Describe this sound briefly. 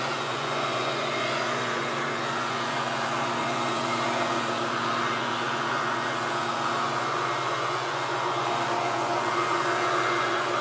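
Leaf blower's small engine running steadily at a constant pitch.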